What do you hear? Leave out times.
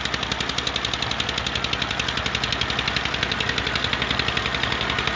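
1950 Allgaier A22 tractor's 22 hp single-cylinder diesel engine pulling a plough.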